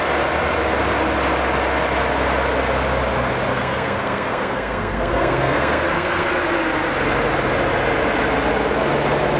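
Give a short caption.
Diesel engines of articulated forestry skidders working under load as they climb a steep, muddy slope.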